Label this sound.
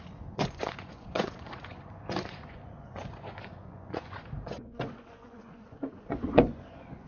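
footsteps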